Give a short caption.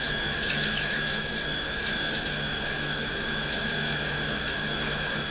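Handheld shower spraying water over long hair and splashing into a bathtub during a hair rinse: a steady rushing hiss with a thin steady high tone beneath it.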